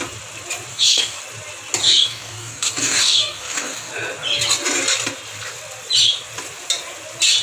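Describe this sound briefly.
Metal spatula stirring and scraping minced mutton keema in an aluminium pressure cooker, over a steady sizzle of the mince frying in oil.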